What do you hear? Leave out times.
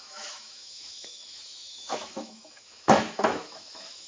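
Steady high-pitched chorus of insects, crickets or similar, with scattered light clicks and taps.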